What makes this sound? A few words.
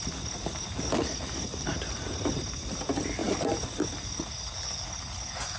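spatula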